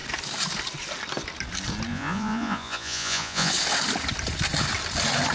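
Wet tearing, rustling and knocking of cowhide being pulled and knifed off a hanging beef carcass, loudest near the end. About one and a half seconds in there is a short low call that rises and then holds.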